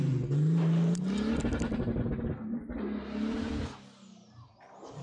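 Nissan Patrol Y60's TB42 inline-six engine revving, its exhaust note rising and falling in pitch as the truck pulls away. The sound drops off sharply about three and a half seconds in as the truck moves off, and the engine note picks up again near the end.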